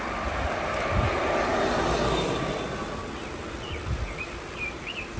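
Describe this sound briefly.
A small tourist rental cart drives past.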